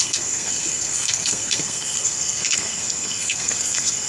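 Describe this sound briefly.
Crickets chirping steadily, with scattered sharp clicks and taps.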